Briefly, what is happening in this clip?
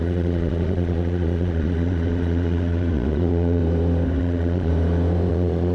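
Superbike engine heard from the rider's seat while cruising at low speed.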